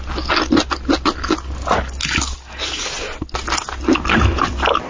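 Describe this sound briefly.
Close-miked eating.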